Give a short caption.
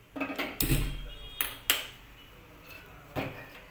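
Metal kitchen utensils knocking and clinking.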